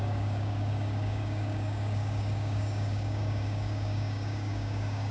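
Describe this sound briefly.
Heavy diesel machinery of a bored-piling rig running steadily with a deep, even hum.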